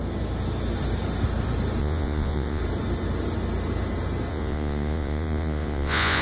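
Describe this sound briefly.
Yellow Seibu Railway commuter electric train pulling into a station platform, running past with a steady low rumble.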